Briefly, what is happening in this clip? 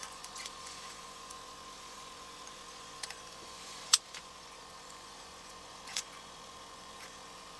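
A steady low hum with a tone in it, broken by a few sharp clicks.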